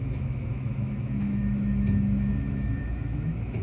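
JR Kyushu BEC819 'DENCHA' battery-electric train running on battery power as it slows toward a station. A steady low rumble comes from the train, with a motor hum that rises for a couple of seconds in the middle and a few sharp clicks.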